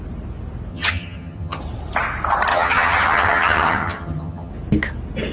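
A sharp click of a snooker shot, cue and ball, about a second in. Then a short spell of audience applause, and two light knocks near the end.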